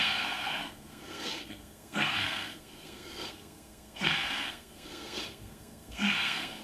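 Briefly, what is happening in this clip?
A man breathing hard through exercise reps.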